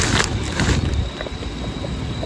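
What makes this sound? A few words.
plastic bag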